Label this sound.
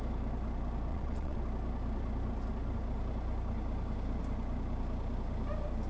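bus engine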